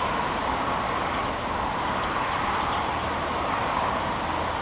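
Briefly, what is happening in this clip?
Steady outdoor background hiss at an even level, with no distinct bird calls.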